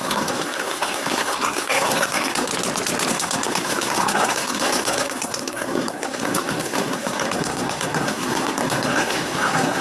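Quick, regular footsteps climbing a flight of steps, about four a second, loudest in the middle of the climb.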